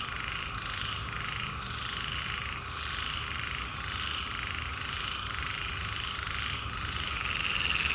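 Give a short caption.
A chorus of swamp frogs calling: a steady, dense layer of calls underneath.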